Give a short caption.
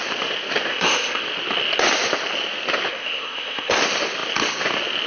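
Starget Brave Warrior A5279, a 16-shot consumer fireworks cake, firing shot after shot.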